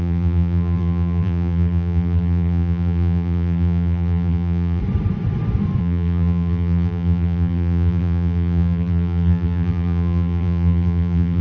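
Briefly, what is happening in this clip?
Cabin noise of a Boeing 777-300ER with GE90 engines in flight: a steady low rumble of engines and airflow heard through the fuselage, with faint steady tones above it.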